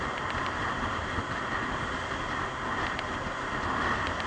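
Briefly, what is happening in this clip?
Small open skiff running under outboard power: a steady motor sound mixed with water rushing and spraying along the hull, and wind on the microphone.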